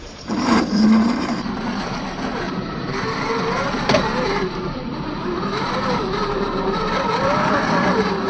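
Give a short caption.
Small electric motor and gear drivetrain of a 1/10-scale RC crawler whining as it drives over a trail, its pitch rising and falling with the throttle, over a gritty rustle of tyres on dirt. The whine cuts out briefly a few times as the throttle is let off.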